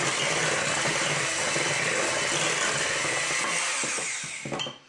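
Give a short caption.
Old electric hand mixer running steadily in a bowl of cake batter, beating in mandarin orange pieces.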